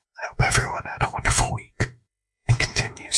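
Close-miked whispered speech from a man, with a brief pause about one and a half seconds in.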